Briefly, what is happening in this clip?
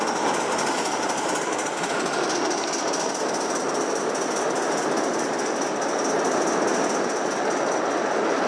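A large-scale garden model train running along its track: a steady rattle of many coach wheels on the rails.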